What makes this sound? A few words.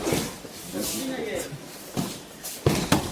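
mat impacts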